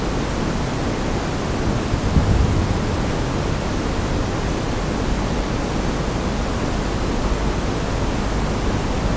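A steady, even hiss with no voices standing out, with a slight swell just before two and a half seconds in.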